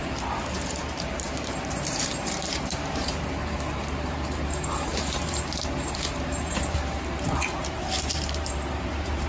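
Scattered light clicks and scuffs of a cat's paws and claws on a tiled floor as it spins chasing tape stuck to its tail.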